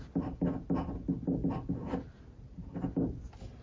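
Glass dip pen scratching on paper as a word is written: a run of short, faint strokes, several a second, with a brief pause a little past halfway before the last few strokes.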